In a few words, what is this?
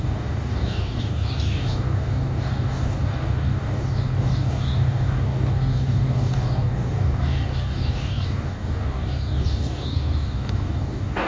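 machinery hum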